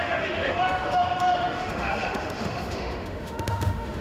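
Shouting voices, typical of coaches calling to the judokas, carrying through a sports hall during a judo bout. A heavy thud comes near the end as a judoka goes down onto the tatami mats.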